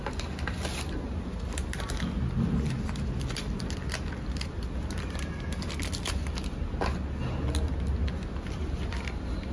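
Crinkling and rustling of a sterile suture packet handled in gloved hands, with scattered small clicks and taps, two of them sharper, one about three seconds in and one about five and a half seconds in.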